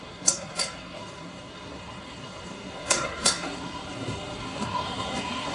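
MBTA Green Line Type 8 light rail train pulling in, its rumble growing louder as it nears, with sharp clicks in pairs as its wheels cross rail joints. A steady high whine from the train grows louder in the second half.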